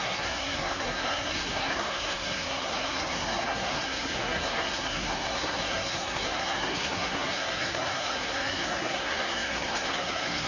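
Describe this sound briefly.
Long container freight train rolling through a level crossing, its wagons clattering over the rails, with the crossing's warning bell ringing under the train noise.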